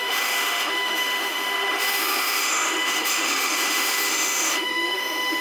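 Proxxon mini lathe running with a steady high whine while a cutting tool turns down a steel rebar shaft. A high hiss from the cut comes and goes, strongest from about one and a half to four and a half seconds in.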